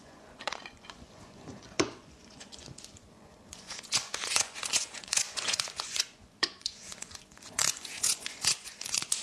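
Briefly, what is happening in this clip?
Raw spiny lobster shell being pulled apart and cut with kitchen scissors.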